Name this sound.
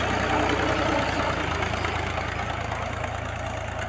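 tractor engine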